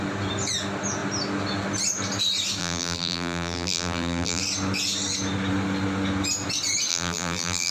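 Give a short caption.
A flock of small caged finches chirping and twittering, with wing flutters as birds flit between perches.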